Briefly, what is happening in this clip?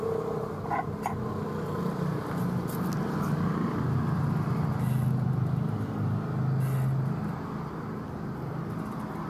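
City street traffic with motorbike engines running steadily, heard from a rider moving along the road.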